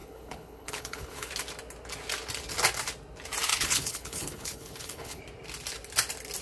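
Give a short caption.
Parchment paper crinkling and rustling in irregular crackles as a baked slab is lifted out of a ceramic baking dish by its paper lining and set on the counter.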